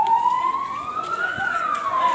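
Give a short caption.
Emergency vehicle siren in a slow wail.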